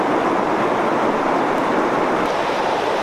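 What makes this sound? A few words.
river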